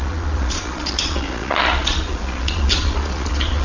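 Close-up eating sounds: chewing and lip smacks on chicken and rice, short clicks scattered throughout, with one louder smack about one and a half seconds in, over a steady low hum.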